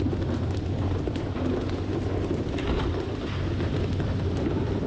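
Fishing boat running at speed: a steady low engine hum under the rush and splash of water spraying off the hull.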